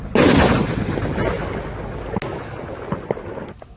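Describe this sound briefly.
Consumer artillery shells fired one at a time from a mortar tube.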